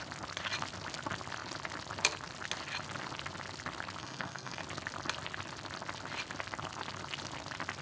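Chicken braising in a ginger-caramel sauce in a clay pot on the stove, the liquid bubbling and crackling steadily, with a metal spoon scooping the sauce and a sharp click about two seconds in.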